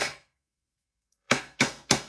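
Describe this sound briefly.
A small hammer tapping a steel track pin down through model railway track into the baseboard.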